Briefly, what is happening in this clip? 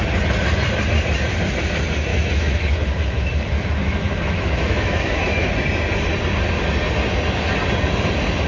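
Freight train cars rolling past at speed: a steady rumble with the clatter of steel wheels over the rails.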